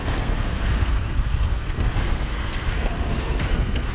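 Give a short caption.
Wind buffeting the microphone while riding a bicycle, a loud steady low rumble with a lighter hiss above it.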